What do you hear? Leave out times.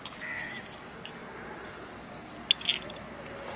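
A small steel spoon clinking and scraping against a clay pot as dry spices and garlic-ginger paste are stirred together, in scattered sharp clicks.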